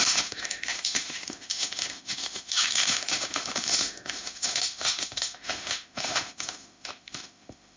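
The shiny wrapper of a Topps baseball card pack crinkling and tearing as it is ripped open by hand, in short crackly bursts that die away near the end.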